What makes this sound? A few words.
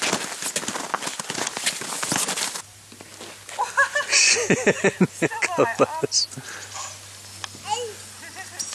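footsteps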